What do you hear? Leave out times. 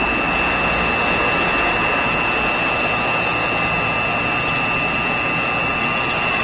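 Wood lathe motor whining steadily as it spins holly pen blanks on a mandrel during CA finishing.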